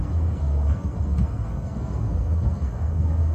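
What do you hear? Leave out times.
Wind rumbling unevenly on a phone's microphone outdoors, with a few faint clicks.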